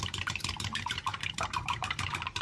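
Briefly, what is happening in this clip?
Wooden chopsticks beating eggs in a glass bowl.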